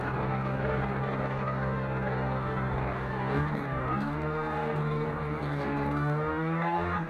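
Trabant 601 R rally car's two-stroke twin-cylinder engine, heard from inside the cabin. It holds steady revs, then about halfway the pitch dips and climbs as the car pulls away and accelerates, with a gear change near the end.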